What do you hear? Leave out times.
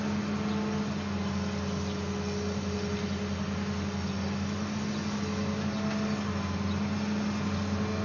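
Hitachi Zaxis 200 crawler excavator's diesel engine running steadily under working load as it digs and swings its bucket.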